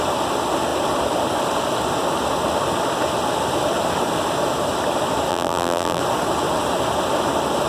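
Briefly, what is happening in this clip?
Creek water rushing steadily through a gap in a beaver dam, a small waterfall pouring into the stream below.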